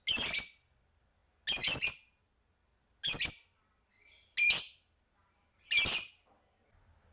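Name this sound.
lovebird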